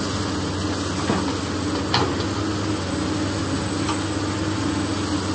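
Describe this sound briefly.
A steady engine-like drone, like heavy machinery running, with scattered short clicks and knocks as the toy excavator works the soil and loads it into the toy dump truck.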